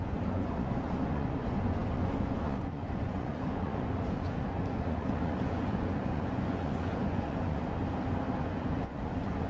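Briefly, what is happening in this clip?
A boat's engine running steadily underway, a constant drone with a steady hum, mixed with wind on the microphone.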